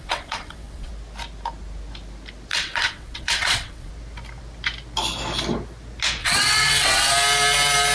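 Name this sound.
toy motor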